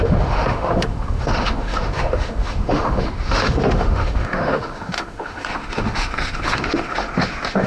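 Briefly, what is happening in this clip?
Water slapping against the hull of a small wooden outrigger boat, with wind noise on the microphone and scattered sharp knocks from rod-and-reel handling as a metal jig is worked.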